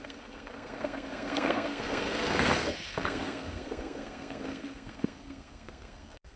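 Downhill mountain bike passing close by on the trail: tyre and drivetrain noise swells to a peak about two and a half seconds in and fades away, over a steady low hum.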